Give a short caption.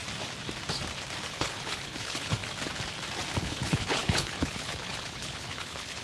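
Steady rain falling, with scattered drops clicking on nearby surfaces.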